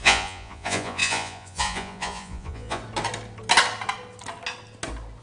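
Knives and forks clinking and scraping on china plates during a meal, with dishes being handled and set down on the table: sharp, irregular clinks, two or three a second.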